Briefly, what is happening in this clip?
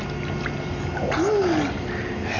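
Pool water splashing and sloshing as a child swims up to the pool's edge.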